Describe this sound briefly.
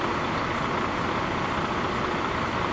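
Steady, even background noise of road vehicles, with a car idling at the closed level crossing.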